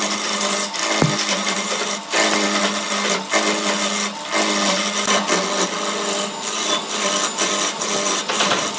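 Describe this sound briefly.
Wood lathe running with a steady hum.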